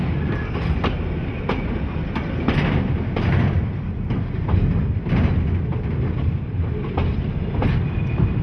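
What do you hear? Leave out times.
Railway goods wagons rolling past at close range.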